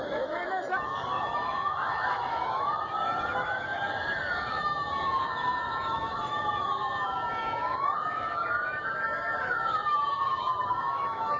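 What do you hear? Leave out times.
Several sirens on traffic-police motorcycles wailing together, with slow rising and falling pitch sweeps overlapping one another over crowd noise.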